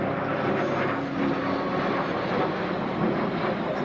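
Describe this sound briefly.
Jet noise from a formation of a MiG-29UB, L-39s and Alpha Jets flying past: a steady, even rush with a low hum under it, and voices faintly beneath it.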